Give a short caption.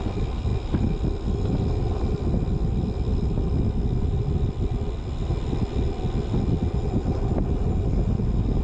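Wind rushing over the microphone of a camera riding on a moving bicycle: a loud, steady low rumble of wind noise.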